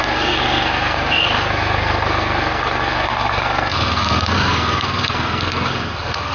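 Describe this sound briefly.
An engine running steadily, with its pitch shifting a few times and a few sharp clicks over it.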